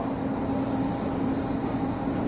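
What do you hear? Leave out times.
Inside the cabin of a Mercedes-Benz OC500LE city bus on the move: a steady hum from the diesel engine and drivetrain over even road noise.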